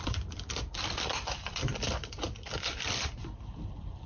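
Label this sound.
plastic packaging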